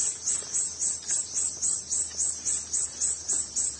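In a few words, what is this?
insect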